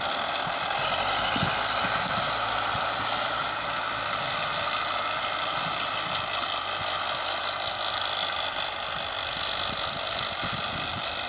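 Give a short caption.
Caterpillar 944 wheel loader's diesel engine running steadily while it works a pile of felled oil palm trunks, with a few short knocks.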